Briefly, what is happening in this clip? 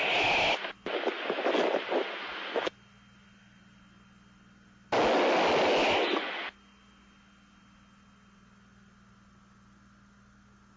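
Radio or intercom transmissions in the cockpit.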